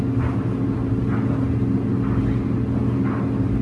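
A steady low mechanical hum, with faint soft sounds about once a second over it.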